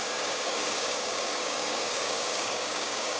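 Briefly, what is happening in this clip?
Tool post grinder wheel grinding a lathe's spindle nose taper, over the steady rush of a shop vacuum collecting the grinding dust.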